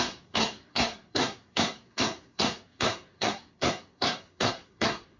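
Wooden mallet striking the end of a cherry blank in steady, evenly spaced blows, about two and a half a second, driving it down through the 1/4 inch die of a Veritas dowel former to cut a dowel; the blows stop near the end.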